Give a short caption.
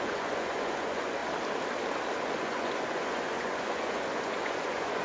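Shallow river flowing fast over stones: a steady rushing of water.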